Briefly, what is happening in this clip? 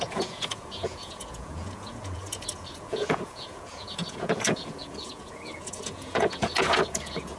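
Metal stand pieces of a mini kamado grill clinking and knocking as they are handled and fitted together, in scattered short clicks with a few sharper knocks.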